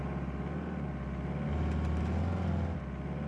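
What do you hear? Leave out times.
Toyota Hilux pickup's engine running as the ute drives, its note stepping up and down a few times.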